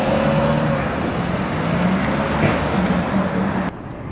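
A car driving past close by, with steady engine hum and tyre noise. Near the end it cuts off abruptly to quieter street background.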